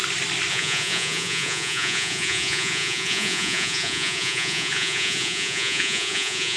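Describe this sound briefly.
Whole fish deep-frying in a pan of hot oil: a steady, even sizzle.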